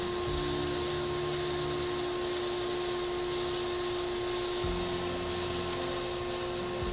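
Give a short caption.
Taber 5155 dual rotary platform abraser running: its motor gives a steady hum at one held pitch as the turntables spin the fabric samples against the abrasive wheels, with a steady hiss above it.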